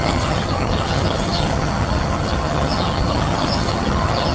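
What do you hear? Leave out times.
Outdoor ambience: a steady background hiss with many short, high bird chirps scattered throughout.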